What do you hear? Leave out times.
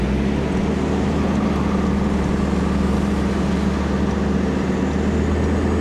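A Ford four-wheel drive's engine and tyres heard from inside the cabin while driving along beach sand.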